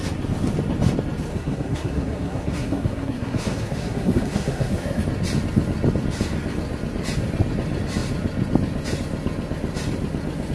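Fishing boat's engine running steadily with a low rumble, with irregular light clicks and knocks as the gill net and its floats run out over the pipe chute.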